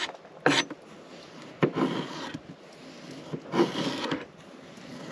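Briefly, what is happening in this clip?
Chef's knife cutting potatoes on a wooden cutting board.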